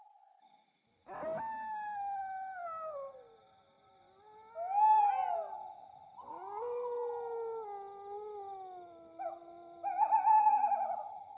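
Eerie howling: several long wavering wails that slide down in pitch, with a shorter one rising and falling about five seconds in.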